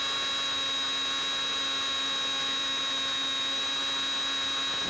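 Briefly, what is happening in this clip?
Brushless electric motor and propeller of a Bixler 3 plane whining steadily as heard through the onboard microphone, the pitch stepping up and down a few times with throttle changes.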